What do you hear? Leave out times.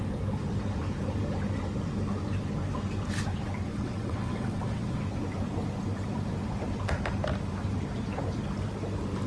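Water trickling and pouring in a shrimp post-larvae tank over a steady low hum.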